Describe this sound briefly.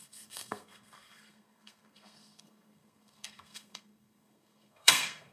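Kitchen knife chopping celery on a wooden cutting board.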